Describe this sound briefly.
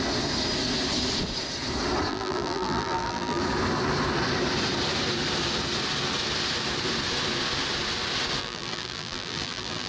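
Twin jet engines of an F/A-18 fighter running at high power on an aircraft carrier's catapult.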